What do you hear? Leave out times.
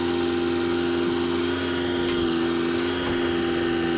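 Boom lift's engine running steadily.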